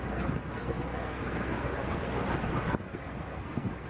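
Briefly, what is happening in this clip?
Wake water rushing and splashing along the hull of a Mekong long boat under way, over a low steady engine drone, with wind on the microphone.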